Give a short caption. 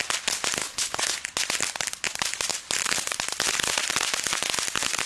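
Lonestar crackling volcano (ground fountain firework) burning: a rapid stream of sharp crackles and small pops.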